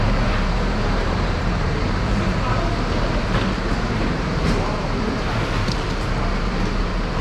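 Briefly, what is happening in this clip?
Coach bus engine rumbling low and steady as heard inside the moving bus.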